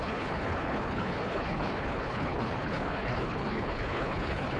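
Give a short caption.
Steady rush of airflow and propeller noise from an electric RC plane in flight, heard from a camera on board.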